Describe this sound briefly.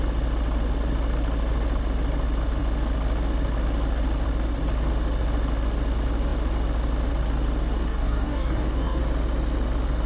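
Ranger gyrocopter's engine and pusher propeller running steadily while the gyro taxis.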